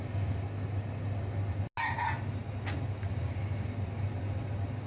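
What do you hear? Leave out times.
Steady low hum from a gas stove under a hot iron tawa with a roti cooking on it.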